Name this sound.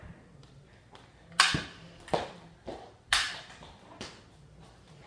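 impacts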